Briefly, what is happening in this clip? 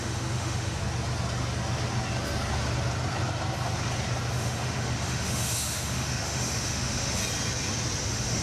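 Double-stack intermodal freight train rolling past close by.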